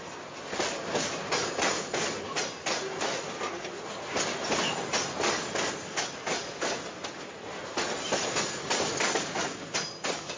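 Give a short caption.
Tank wagons of a metre-gauge freight train rolling past close by: a continuous clatter of steel wheels over rail joints, with a dense run of clicks and knocks that swells and eases as the wagons go by.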